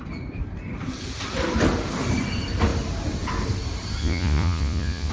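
Freight wagons rolling slowly past on the rails: a steady low rumble with several clanks and knocks from the wheels and couplings and brief high wheel squeals. A hiss comes in about half a second in.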